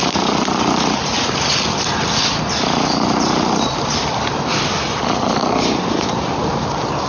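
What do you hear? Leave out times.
Tabby-and-white cat purring close to the microphone while being stroked.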